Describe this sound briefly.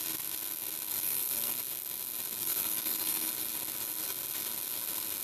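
Electric welding arc crackling steadily as a bead is run on a cracked exhaust pipe.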